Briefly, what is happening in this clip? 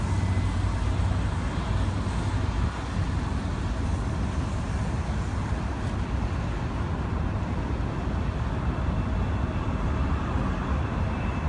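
Boeing 787-9 airliner on final approach.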